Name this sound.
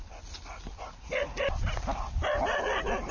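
dog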